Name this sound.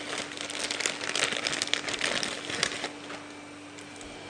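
plastic bag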